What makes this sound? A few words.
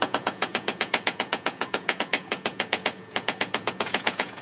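floor tile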